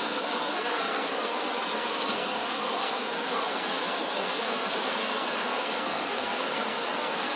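Shallow mountain stream rushing over rocks and pebbles, a steady splashing flow of water.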